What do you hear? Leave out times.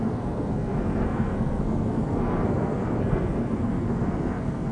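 Lava spouts at Fagradalsfjall bursting up through the crust of a lava lake: a continuous low rumble and churn.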